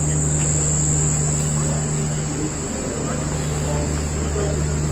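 Insects, crickets by their sound, chirring in a steady high-pitched chorus over a low steady hum.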